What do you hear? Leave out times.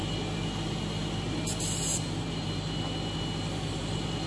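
Log truck's engine running steadily while its hydraulic knuckle-boom loader crane lifts logs off the trailer.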